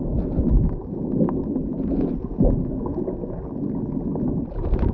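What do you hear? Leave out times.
Underwater water noise picked up by a camera held below the surface: a low, muffled, uneven churn of water moving around the camera, with gurgles and a few faint sharp clicks.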